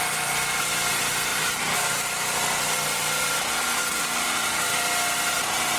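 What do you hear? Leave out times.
The 6.5 PS OHV single-cylinder petrol engine of a Jansen HS-22A62 log splitter running steadily, driving the hydraulic pump while logs are split.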